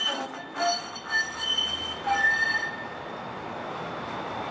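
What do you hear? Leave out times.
A tram or light-rail train grows louder as it comes near.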